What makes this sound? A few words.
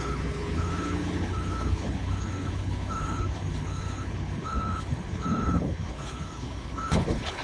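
backup alarm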